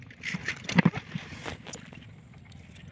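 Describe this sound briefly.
Scattered knocks and scrapes against the floor of a wooden outrigger boat as fish are picked out of a net.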